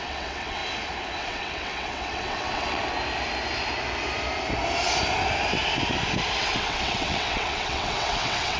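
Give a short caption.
Boeing 747 freighter's four jet engines running with a steady roar and high whine.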